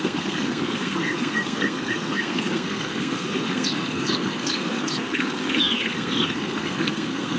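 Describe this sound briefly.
Forest ambience: a faint, steady rushing background with small birds chirping.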